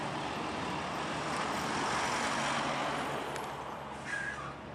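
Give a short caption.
Heavy diesel trucks passing on a highway one after another, their engine note falling in pitch as each goes by, over steady tyre and road noise.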